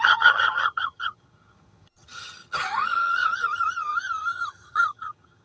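A man's high-pitched whimpering cry: short gasping sobs, a pause, then one long wavering whine about two and a half seconds in.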